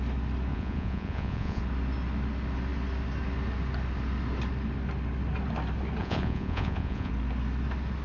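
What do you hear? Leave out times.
JCB 3DX backhoe loader's diesel engine running steadily, working the backhoe arm as it digs soil.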